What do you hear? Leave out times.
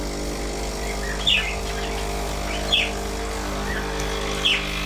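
Sage Barista espresso machine's pump humming steadily while it pulls a double shot of espresso.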